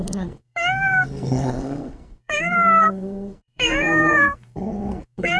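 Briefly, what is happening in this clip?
Gulls calling over one another.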